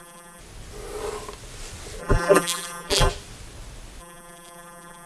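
Drawing instruments handled on a drawing board: a wooden straightedge and a plastic set square shifted across the paper, with light clicks and knocks as they are set down, the sharpest about two and a half seconds in.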